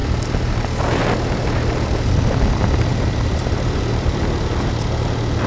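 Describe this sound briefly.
A vehicle travelling along a road at a steady speed: a low, steady engine rumble under road and wind noise.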